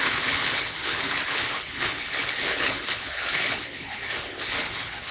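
A thin plastic bag over the hair crinkling and rustling as its handles are pulled and tied at the front. It is loudest right at the start.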